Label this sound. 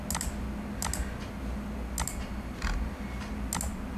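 computer keyboard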